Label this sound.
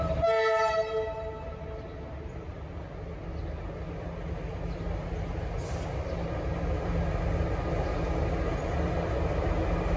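diesel locomotive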